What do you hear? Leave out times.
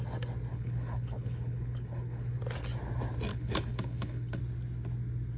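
A steady low hum.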